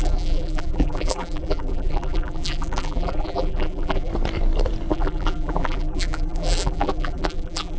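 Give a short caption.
Close-miked eating: biting, crunching and chewing braised duck collarbones, gnawing the meat off the bones, with many short wet clicks from lips and teeth. A faint steady hum runs underneath.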